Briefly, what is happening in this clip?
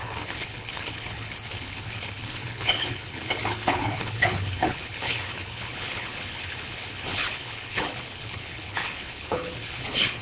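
Diced vegetables, sausage and dried shrimp sizzling in oil in a wok while a metal slotted spatula stirs them, scraping across the pan.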